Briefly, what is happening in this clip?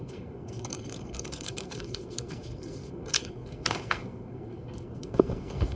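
Dried pampas grass stems rustling and a clear plastic bubble balloon being handled, with scattered small clicks and scrapes.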